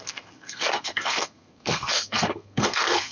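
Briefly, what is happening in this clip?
Foil-wrapped Optic baseball card packs crinkling and rustling as they are pulled by hand out of an opened cardboard box, in irregular bursts.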